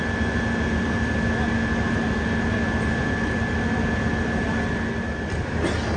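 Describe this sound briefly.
Steady drone of a parked fire truck's diesel engine running, a low hum and a higher whine held steady.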